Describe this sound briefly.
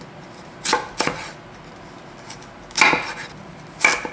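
Kitchen knife cutting a small seedless cucumber on a wooden cutting board.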